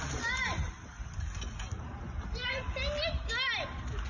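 Children's voices in the background: a few short, high-pitched calls and cries, the loudest near the end, over a low rumble.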